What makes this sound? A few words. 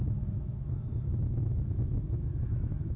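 rumble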